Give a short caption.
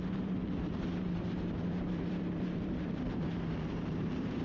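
Yamaha sport bike engine running at highway speed, heard from the rider's seat over road and wind noise.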